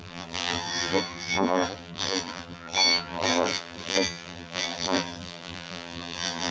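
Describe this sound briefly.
Ice-fishing gear being handled and packed by hand: irregular knocks, rustling and small metallic clinks from straps and a nylon bag being handled on a plywood board.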